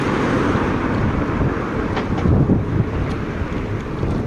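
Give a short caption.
Wind rushing over the microphone of a moving bicycle, a steady low rumble, with street traffic noise mixed in.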